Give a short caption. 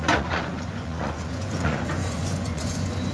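JCB JS tracked excavator's diesel engine running steadily under load while its bucket scrapes and clanks against loose shale and stones clatter down the slope.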